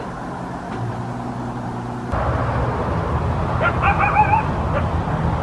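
Coyote calling: a short, wavering, warbling howl about three and a half seconds in, over a low steady hum that starts a little before the middle.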